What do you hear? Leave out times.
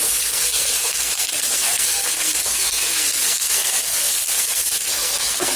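Minced garlic sizzling in oil in a nonstick skillet, stirred with a silicone spatula.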